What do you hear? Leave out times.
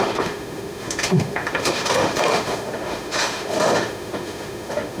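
Kitchen clatter of dishes and a pot: scattered clinks and knocks.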